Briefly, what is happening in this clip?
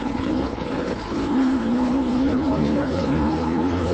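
Two-stroke engine of a 2016 KTM EXC 200 enduro bike, heard up close as it is ridden, its pitch rising and falling over and over as the throttle is opened and closed.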